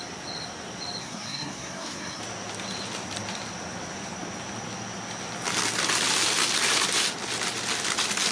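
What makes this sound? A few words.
play tunnel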